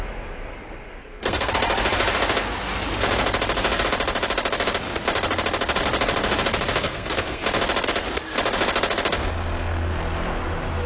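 Rapid automatic gunfire in long bursts, starting about a second in and stopping about nine and a half seconds in, with short breaks between bursts. A low rumble follows near the end.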